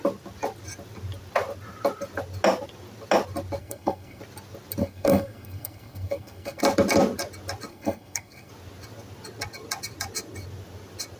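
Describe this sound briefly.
Irregular small clicks and plastic knocks from a small screwdriver working on a toy locomotive's plastic chassis, and the parts being handled.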